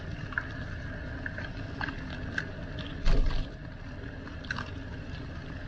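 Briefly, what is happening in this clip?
Bicycle riding along.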